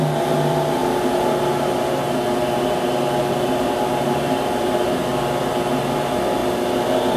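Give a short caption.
Homemade flow bench running, drawing air through a 7.3 IDI diesel cylinder head: a steady motor whine over a low hum.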